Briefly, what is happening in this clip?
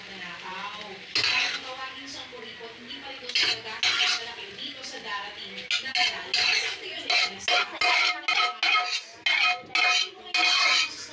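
A metal utensil scraping and knocking against an aluminium wok as cooked egg is scraped out onto a plate, the wok ringing at each strike.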